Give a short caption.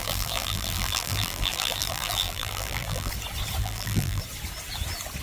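Ducklings peeping: scattered short high calls.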